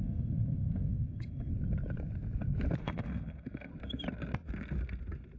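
Wind rushing over the microphone of a hang glider flying in low, dying away as the glider slows to a stop. From about two and a half seconds in, a run of knocks and scrapes as the glider touches down on the grass.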